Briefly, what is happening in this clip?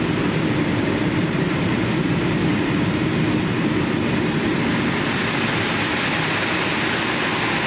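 Freight train of DB Cargo bogie hopper wagons rolling past with a steady rumble of wheels on rails.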